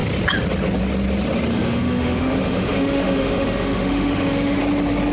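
Truck engine running as the truck drives slowly, heard from inside the cab; the engine note climbs gradually from about one and a half seconds in and holds at the higher pitch.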